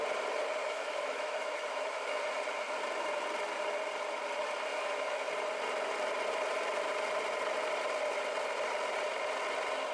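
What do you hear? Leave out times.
Vertical milling machine cutting the side of a metal block held in its vise.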